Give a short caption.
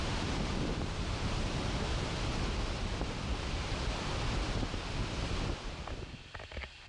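Dettifoss waterfall.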